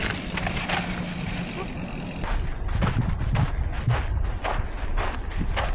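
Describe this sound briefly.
Mountain bike riding down a rocky, sandy trail, its tyres crunching over sand and rock.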